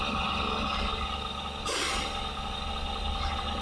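Steady room tone with a faint electrical hum, broken about halfway through by one short, noisy breath through the nose.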